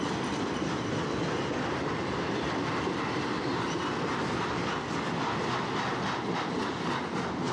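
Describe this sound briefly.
Freight train flatcars rolling past: a steady, loud rumble of steel wheels on rail.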